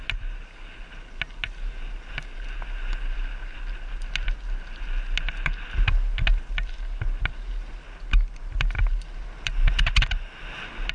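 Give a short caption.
Downhill mountain bike running over dirt and gravel, with wind rumbling on the microphone and the bike rattling and clicking sharply over bumps.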